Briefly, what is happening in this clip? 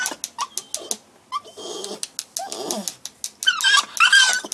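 Staffordshire bull terrier puppy crying at a door to be let back in.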